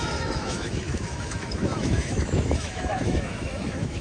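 Outdoor boardwalk ambience: indistinct voices of people nearby over the walker's footsteps and a low, uneven rumble.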